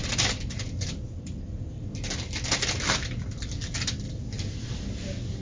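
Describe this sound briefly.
Paper packaging of a sterile glove pack crinkling and rustling as it is opened and its inner wrap unfolded. It comes in bursts.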